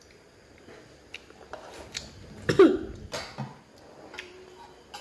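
Spoons clicking against rice bowls, with a short loud vocal sound from a young child about two and a half seconds in that falls sharply in pitch.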